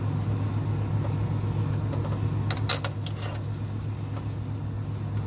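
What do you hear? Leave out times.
A steady low hum throughout.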